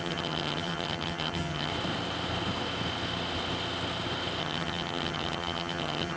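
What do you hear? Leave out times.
Heavy-duty diesel tow truck engines running steadily.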